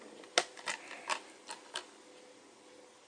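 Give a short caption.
Plastic Blu-ray case being shut and handled.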